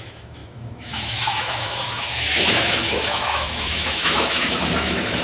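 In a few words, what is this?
water tap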